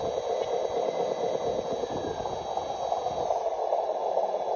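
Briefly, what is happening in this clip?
Radio-controlled model truck's motor and gearbox running steadily as it drives over dirt.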